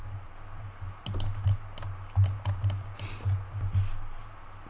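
Computer keyboard and mouse clicks, a scattering of light clicks at uneven intervals over a low steady hum.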